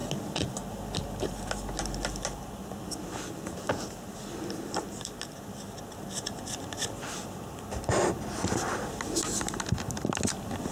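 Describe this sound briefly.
Small plastic and metal clicks and scrapes as a wheel is fitted to an RC buggy's hub and its wheel nut is tightened with a nut driver.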